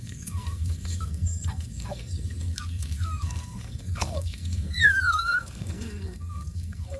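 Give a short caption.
Young puppies nursing from their mother dog: scrabbling, rustling and small clicks.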